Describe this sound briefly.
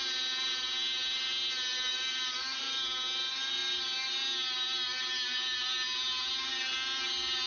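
Dremel rotary tool with a small grinding wheel, its motor whining steadily as it grinds down the blower's intake.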